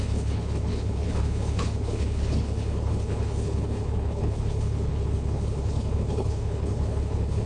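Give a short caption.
Alexander Dennis Enviro400 Trident double-decker bus's diesel engine idling while stationary, heard from inside the passenger saloon.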